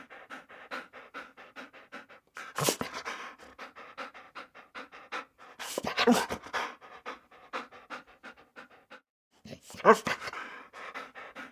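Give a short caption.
Dog panting rapidly and evenly.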